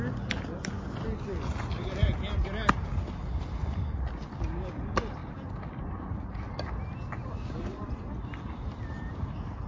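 Indistinct, distant voices of players and spectators over outdoor ambience at a youth baseball game, with a few light, sharp clicks.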